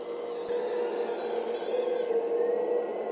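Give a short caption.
A 1/14-scale radio-controlled Liebherr 970 hydraulic excavator working its hydraulic pump and metal tracks as it climbs onto a lowboy trailer.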